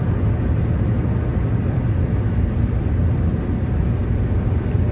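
Steady road and engine noise heard inside the cabin of a car driving at highway speed: an even low rumble with fainter tyre hiss above it.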